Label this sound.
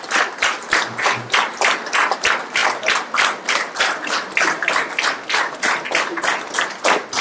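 audience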